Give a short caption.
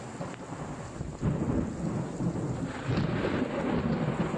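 Thunderstorm.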